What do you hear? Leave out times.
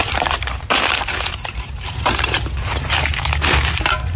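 Gloved hands rummaging through litter and brush.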